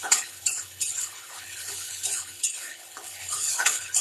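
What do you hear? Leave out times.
Tomato, garlic and ginger paste sizzling in oil in a stainless steel kadai while a spatula stirs and scrapes through it, with clicks of the spatula against the pan.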